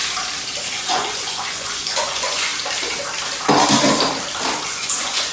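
Steamed rice frying in hot oil in a frying pan, a steady sizzle, with a short clatter about three and a half seconds in.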